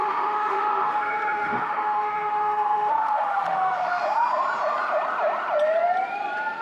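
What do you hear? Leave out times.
Several fire engine sirens wailing at once, their slow rising and falling wails overlapping and crossing, with a fast pulsing siren tone among them.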